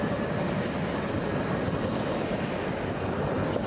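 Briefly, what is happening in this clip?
Canadian Pacific passenger train cars rolling past on the rails, making a steady, loud noise of steel wheels on track.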